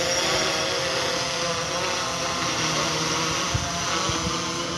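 Quadcopter drone's propellers humming steadily in flight, a buzzing drone of several held tones. A short click about three and a half seconds in, and a smaller one shortly after.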